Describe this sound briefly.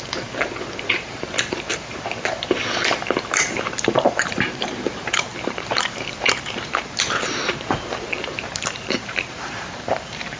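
A person biting and chewing a crunchy snack close to the microphone: many irregular crunches and clicks.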